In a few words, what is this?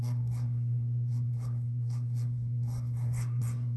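pencil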